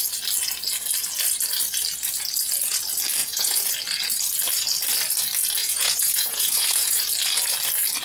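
Bell pepper, onion and tofu skewers frying in olive oil in a pan: a steady sizzle with many small crackles and pops.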